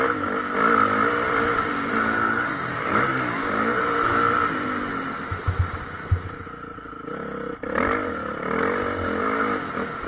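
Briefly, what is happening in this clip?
Motocross bikes running on the track, their engines revving up and down again and again, with a few sharp knocks.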